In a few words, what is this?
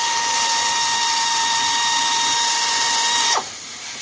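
hand tools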